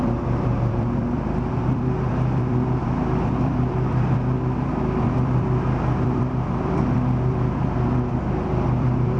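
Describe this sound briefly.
Riding lawn tractor's engine running steadily while mowing.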